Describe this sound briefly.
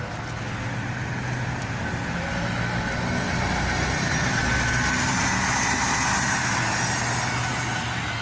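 Solaris Urbino 12 IV city bus idling at a stop.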